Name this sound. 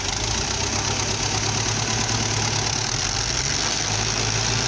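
tractor engine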